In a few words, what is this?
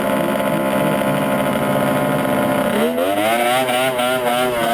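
snowmobile engine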